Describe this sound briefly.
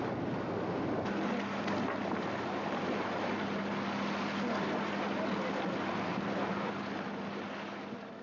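Wind buffeting the microphone and rushing sea water aboard boats under way at sea, over a steady low engine hum from the towing motor vessel.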